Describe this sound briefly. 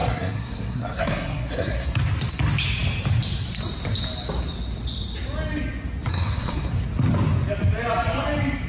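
Basketball game in a large gym: the ball bouncing on the hardwood court in repeated sharp thuds, with players' voices calling out, all echoing in the hall.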